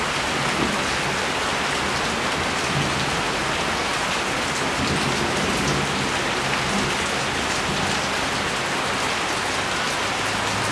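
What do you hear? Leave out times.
Steady rain falling: a dense, even hiss of many drops landing, with no let-up.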